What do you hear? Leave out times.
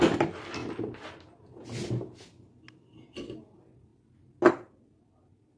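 Clicks, knocks and scraping of metal parts being handled as a small electric fan motor is taken apart, its metal end cover being worked off the stator.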